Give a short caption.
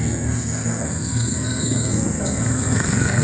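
Continuous high-pitched drone of insects, steady throughout.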